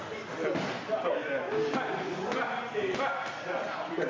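Boxing gloves striking a wall-mounted uppercut bag: a few sharp smacks in the second half, the loudest about three seconds in, over voices in the gym.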